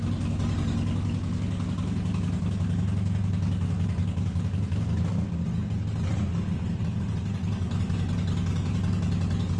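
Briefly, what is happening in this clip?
2007 Harley-Davidson Sportster 1200's air-cooled V-twin idling steadily through aftermarket Screamin' Eagle II slip-on mufflers.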